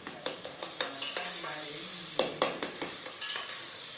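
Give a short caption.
A curry sizzles in a steel pot while a slotted steel spoon stirs it, the spoon knocking and scraping against the pot's sides and bottom again and again.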